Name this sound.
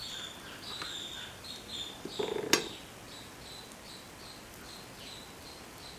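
knife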